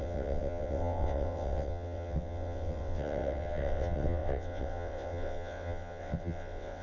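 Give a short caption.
A boat's engine running steadily, heard through the water by an underwater camera.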